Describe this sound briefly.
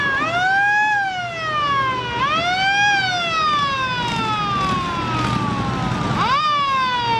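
Fire engine siren sounding, rising and falling in wails.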